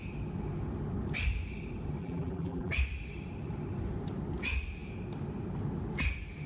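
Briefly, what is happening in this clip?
Taekwondo pattern techniques performed one after another.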